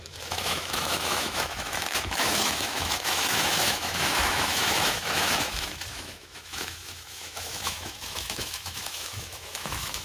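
Tissue paper and bubble wrap crinkling and rustling as hands unwrap a packed figurine, busiest in the first half and softer after, with a short louder crinkle near the end.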